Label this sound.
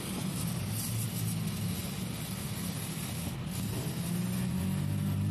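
car engine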